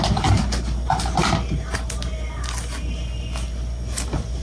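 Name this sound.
handling noise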